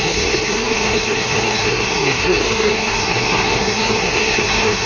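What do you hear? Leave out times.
Empty coal hopper wagons rolling past at speed.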